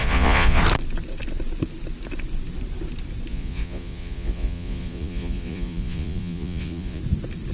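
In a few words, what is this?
water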